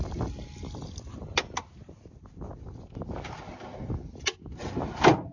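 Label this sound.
faucet and drawers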